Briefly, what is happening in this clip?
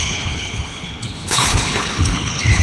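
Badminton doubles rally: rackets striking a nylon shuttlecock with sharp cracks, shoes squeaking on the wooden court and feet thudding as players lunge and move.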